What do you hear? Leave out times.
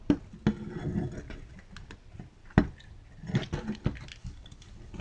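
Thin clear plastic candy mold clicking and crackling as it is pressed and flexed to pop out pressed ramune candies. The candies tap onto a plate in a quick, irregular run of clicks.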